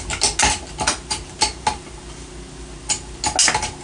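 An aluminium pop can crackling and crinkling as a 4-ton hydraulic bottle jack in a homemade press crushes it, with sharp metal clicks and clinks from the press in irregular runs. The clicks pause for about a second near the middle and pick up again near the end.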